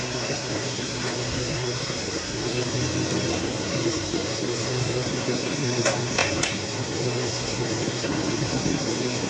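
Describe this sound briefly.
Small drum coffee roaster running, with beans tumbling in the rotating drum as a steady rush over a pulsing rumble, during roasting of the beans.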